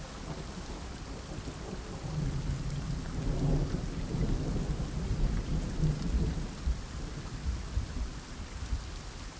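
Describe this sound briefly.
Steady rain hissing down.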